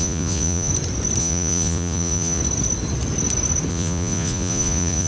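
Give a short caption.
Night insects trilling one steady high note, over the faint crackle of a wood campfire: scattered small pops.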